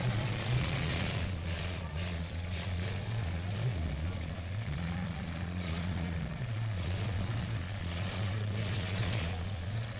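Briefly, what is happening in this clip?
Engines of full-size demolition derby cars running loudly, their pitch rising and falling as they are revved.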